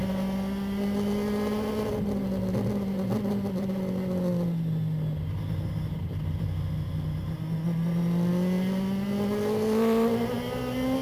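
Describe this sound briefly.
Lexus IS-R race car's engine heard from inside the cockpit at racing speed, its note rising and falling with the throttle and changing suddenly at several gear shifts.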